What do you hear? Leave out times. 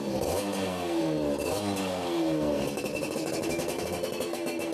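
Yamaha F1ZR's two-stroke single-cylinder engine, freshly refitted, being revved on its stand with a crisp exhaust note. It gives a run of quick throttle blips.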